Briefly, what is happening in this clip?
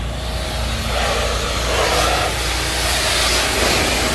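Car engine running with a steady low rumble.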